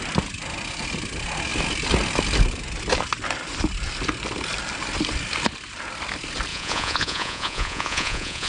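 Mountain bike rolling over a loose-stone dirt trail: tyres crunching on gravel and dry twigs, with frequent knocks and rattles from the bike as it bumps over rocks.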